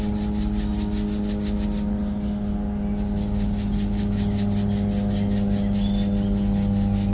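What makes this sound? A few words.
soil sieve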